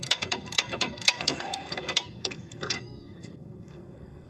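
Ratchet clicking in short strokes as the lower nut of the anti-roll bar drop link is undone, about four or five clicks a second, stopping about three seconds in.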